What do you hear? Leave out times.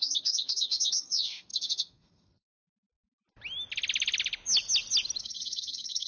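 Canary–goldfinch mule (a canary × European goldfinch hybrid) singing: long phrases of fast trills and rapidly repeated chirps, broken by three short pauses.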